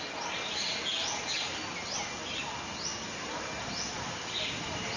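Birds calling in the trees. One repeats a short, high, rising chirp about once a second, and others add scattered chirps.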